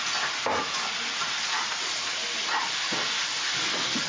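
Leafy greens stir-frying in a hot wok over a gas burner: a steady hiss and sizzle, with a few brief scrapes of a metal spatula against the pan.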